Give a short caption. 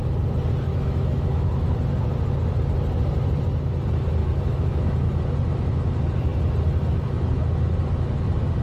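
Robinson R44 helicopter's six-cylinder Lycoming piston engine and rotors droning steadily in cruise flight, heard inside the cabin as a loud, even, low hum with a few steady tones above it.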